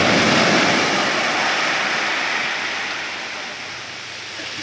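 Surf: a wave breaks on the shore with a loud rush, and its wash fades away over the next few seconds before the next wave begins to build near the end.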